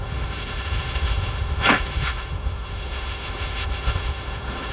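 Gloved hand rubbing an abrasive pad over a plastic headlight lens to remove the faded lacquer, under a low rumble of wind on the microphone. A single sharp click about two seconds in.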